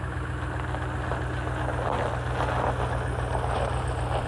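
Ram 1500 pickup truck's engine running with a steady low, pulsing rumble. A single sharper tick comes about halfway through, and the sound cuts off just before the end.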